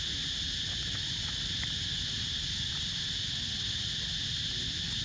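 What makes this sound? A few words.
insects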